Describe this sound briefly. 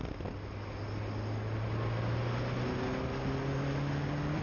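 Renault single-seater race car's engine heard onboard at speed, its note climbing and stepping as the driver changes gear, over a steady rush of wind and road noise.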